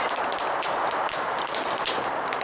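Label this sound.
hand saw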